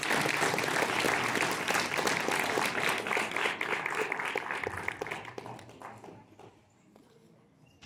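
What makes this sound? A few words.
audience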